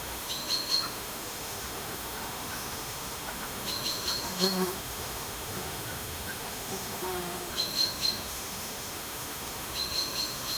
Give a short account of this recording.
garden, near forest with birds. stafsäter recordings. recorded july, 2008.